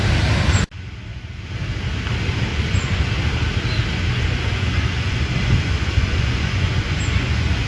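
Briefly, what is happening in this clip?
Outdoor background noise.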